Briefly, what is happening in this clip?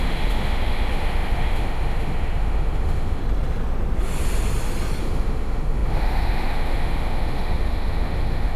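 Ujjayi breathing: slow, audible breaths drawn in and out through the nose with a throaty hiss. There are two long breaths.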